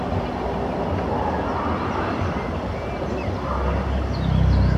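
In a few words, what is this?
freight train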